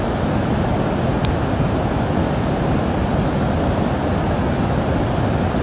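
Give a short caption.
Steady rushing of a mountain river.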